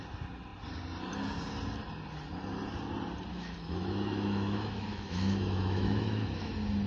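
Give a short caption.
Heavy truck engine working hard up a hill as the truck approaches, its note shifting in pitch in steps a few times and growing a little louder.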